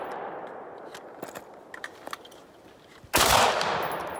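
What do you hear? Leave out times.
AR-15 rifle bump-fired with a bump stock, giving machine-gun-like bursts of rapid shots.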